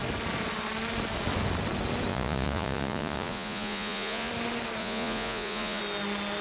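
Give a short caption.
3DR Solo quadcopter's electric motors and propellers whirring in flight, the pitch wavering up and down as the motor speeds change, over a steady rushing hiss.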